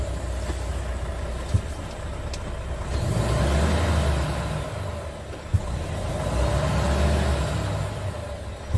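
Volvo D13K 13-litre straight-six diesel of a stationary truck running in neutral, heard from inside the cab: a steady low rumble that swells louder and falls back three times. A few short sharp clicks are heard over it.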